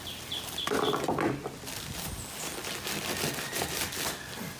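Plastic bag of potting soil being handled and cut open with a knife: crinkling and tearing plastic, with a burst of sharp crackles about a second in and scattered softer crackles later.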